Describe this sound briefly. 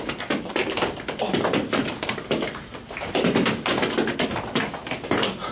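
Many small coloured balls being thrown, caught and bouncing off the floor and wall: a quick, irregular run of taps and thuds.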